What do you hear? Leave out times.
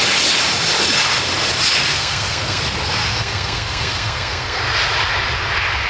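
Boeing 737's turbofan engines spooling up to takeoff power.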